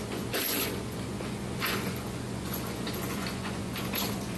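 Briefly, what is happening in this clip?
Kittens batting a small plastic toy ball about on a wooden floor.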